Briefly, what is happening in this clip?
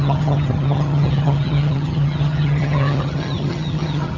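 Birds calling outdoors: many short, quick chirps and some lower calls, with clucking, over a steady low hum.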